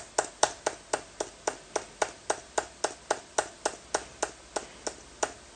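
MacBook laptop keyboard's delete key tapped rapidly and repeatedly, about four light clicks a second, mashing the key to get a booting PC into its BIOS setup.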